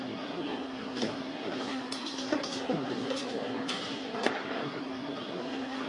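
Sharp metallic clicks and taps of steel engine parts and a screwdriver knocking against a 70cc motorcycle engine's aluminium crankcase during hand assembly, about six in a scattered run, over a steady low hum.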